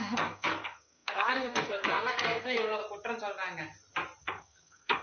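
Stone pestle knocking and grinding in a stone mortar, crushing roasted peanuts and dried red chillies into a coarse powder: a run of sharp, uneven knocks.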